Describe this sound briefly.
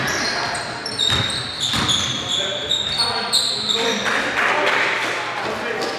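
Live game sound of a basketball being dribbled and bounced on a hardwood gym floor, with players' voices calling out, all echoing in a large hall.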